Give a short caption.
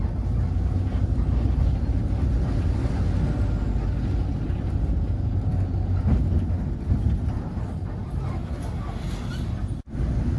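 Cabin noise of a 2011 city bus under way: a steady, deep engine and drivetrain rumble, from an engine the uploader finds somewhat rough and noisy.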